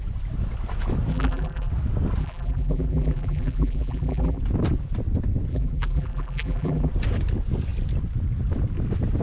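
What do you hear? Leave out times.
Steady, loud wind buffeting the microphone on a small open boat at sea, with waves lapping against the hull.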